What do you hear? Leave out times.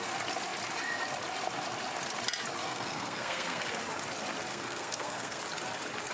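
Beaten egg sizzling and crackling on a hot flat-top griddle, steady throughout.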